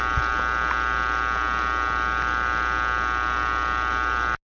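Steady electrical hum and buzz, with a few faint clicks, that cuts off suddenly into silence near the end.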